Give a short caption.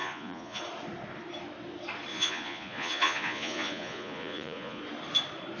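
Double disc grinding machine for motorcycle connecting rods running with a steady hum, over which steel connecting rods clink sharply at irregular intervals as they are fed along the machine's rails.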